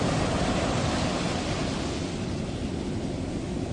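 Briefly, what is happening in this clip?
Ocean surf.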